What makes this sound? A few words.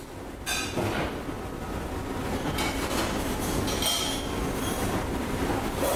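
machinery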